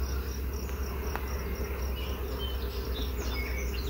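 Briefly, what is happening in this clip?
Honeybees buzzing around an open nuc hive during an inspection: a low, steady hum.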